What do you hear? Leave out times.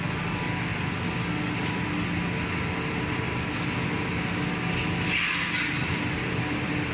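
Steady running noise of factory machinery, a continuous hum with a few faint steady tones underneath.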